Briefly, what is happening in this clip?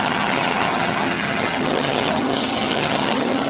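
A 1968 Camaro drag car's engine running loud at a steady, slightly wavering pitch.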